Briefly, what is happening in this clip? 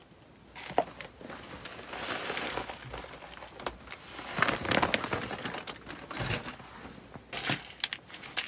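Coarse potting mix of bark chips and zeolite granules being tipped and stirred in a plastic bowl with a metal garden trowel: irregular bursts of gritty rustling and crunching with small clicks of grains and chips against the plastic.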